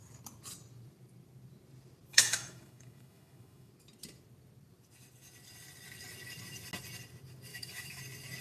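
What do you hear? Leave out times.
Miniature stainless-steel pot of popcorn: a few sharp metal clicks.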